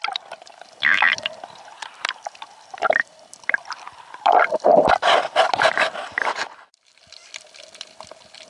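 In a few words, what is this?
water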